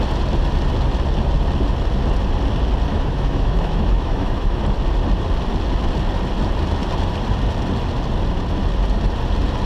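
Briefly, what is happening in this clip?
Heavy rain beating steadily on a car's roof and windscreen, heard from inside the cabin over the low rumble of the moving car.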